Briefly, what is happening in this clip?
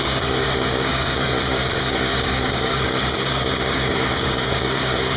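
Craftsman 5 hp two-stroke snowblower engine running steadily on its test run after a carburetor repair.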